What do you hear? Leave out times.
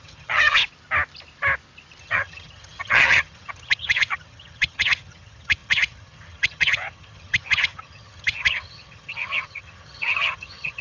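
Quail calling.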